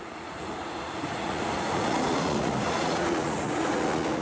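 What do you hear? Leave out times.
JR 185 series electric train passing at speed, its MT54 traction motors growling with a steady drone over the clatter of wheels on the rails.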